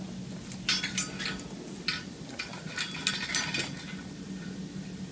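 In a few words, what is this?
parrot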